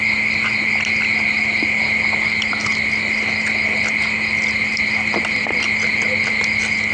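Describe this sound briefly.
Crickets chirping in a steady, loud chorus at night.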